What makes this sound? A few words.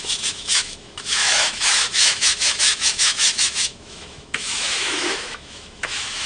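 scrub brush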